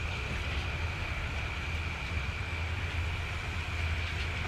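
Steady low rumble of a diesel locomotive shunting a rake of coaches, with a steady high-pitched whine that sinks slightly in pitch.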